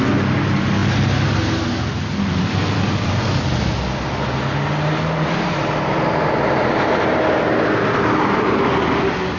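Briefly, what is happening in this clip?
City street traffic: motor vehicle engines running.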